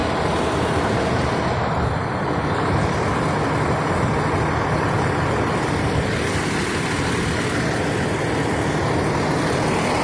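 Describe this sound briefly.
Fire engine idling close by: a loud, steady engine drone with no siren.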